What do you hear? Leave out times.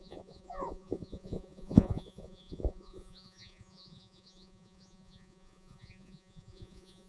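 Small birds chirping now and then, with close rustling and handling noises.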